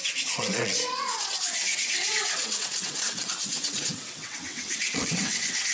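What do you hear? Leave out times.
A manual toothbrush scrubbing teeth in quick, even back-and-forth strokes. The bristles rasp against the teeth.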